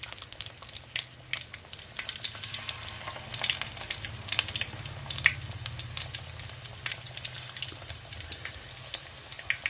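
Gram-flour-coated fish pieces frying in hot oil in a steel pan: a steady sizzle with many small crackles and pops as more pieces go into the oil. A low hum sits underneath, strongest in the middle.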